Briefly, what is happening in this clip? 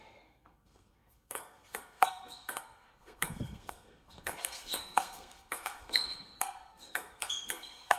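Table tennis rally: the ball clicks sharply off the paddles and the table in a quick run of hits and bounces.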